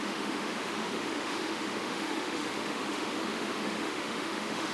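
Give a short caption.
Steady rushing noise from an R188 subway car standing still, typical of its rooftop air-conditioning units running.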